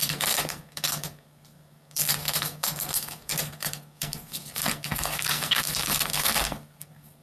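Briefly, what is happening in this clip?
Trading cards being handled and a foil booster-pack wrapper crinkling, in several bursts of clicking, crinkly rustle broken by short pauses.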